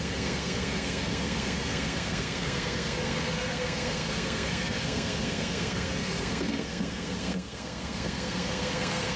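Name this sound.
boat engine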